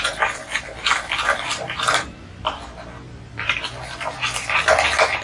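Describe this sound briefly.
Metal spoon beating a thick instant-coffee, sugar and water mixture by hand in a ceramic bowl.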